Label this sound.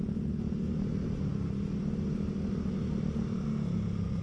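motorcycle exhaust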